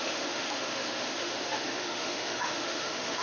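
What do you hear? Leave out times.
Shar-Pei puppy chewing raw chicken ribs: scattered sharp crunches and clicks of bone breaking between its teeth.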